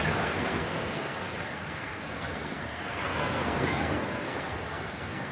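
Ocean surf washing in: a steady rushing that swells twice, with a few faint, short high chirps over it.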